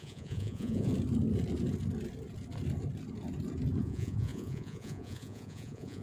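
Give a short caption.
Road and engine noise heard inside a moving car's cabin on a wet road.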